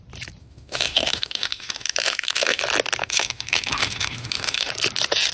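Foil wrapper of a Pokémon trading-card booster pack crinkling and tearing as it is pulled open and the cards slid out. A dense crackle starts about a second in, after a quiet start.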